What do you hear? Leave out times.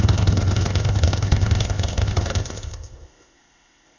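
Harley-Davidson Road Glide's V-twin engine being cranked by the starter in two short tries.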